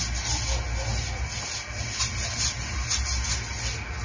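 A hand rubbing flour and other dry ingredients through a stainless-steel mesh sieve: soft, scratchy rubbing in repeated strokes.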